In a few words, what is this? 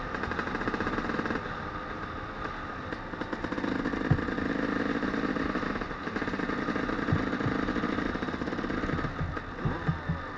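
motorcycle engine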